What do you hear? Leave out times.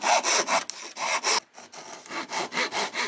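Hand saw cutting through a wooden sanding disc in quick, even back-and-forth strokes.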